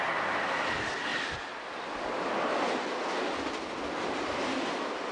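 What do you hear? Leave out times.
An Amtrak E60 electric locomotive and its train of stainless-steel Heritage passenger cars passing close at speed.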